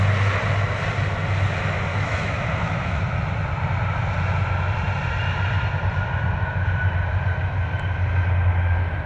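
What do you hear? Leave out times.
Airliner engines running loud, a continuous rushing noise with a low hum.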